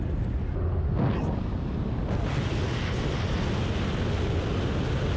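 Heavy wind buffeting on the microphone of a camera mounted outside a moving pickup, a steady low rumble mixed with road noise. The hiss gets brighter about two seconds in.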